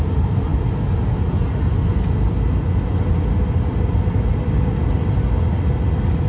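Steady cabin noise inside an Airbus A319 airliner in flight: an even, low rumble of the jet engines and airflow over the fuselage, with faint steady tones above it.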